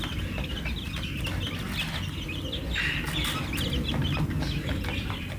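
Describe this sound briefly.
A flock of two-week-old chicks peeping and cheeping continuously while they peck grain from a plastic feeder tray, with many small sharp ticks among the calls.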